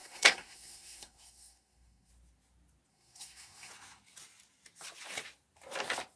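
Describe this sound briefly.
Paper pages of a handmade junk journal being turned by hand: a series of rustles and swishes of cardstock, tracing paper and book pages.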